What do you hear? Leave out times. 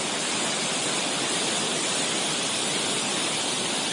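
Heavy flood discharge through the fully opened gates of a river barrage: a steady rush of churning water that keeps up without a break.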